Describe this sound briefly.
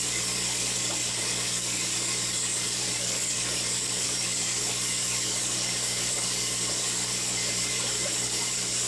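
Aquarium pump and filter running: a steady hum under an even hiss of moving water.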